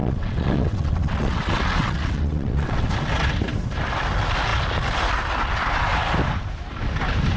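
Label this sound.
skis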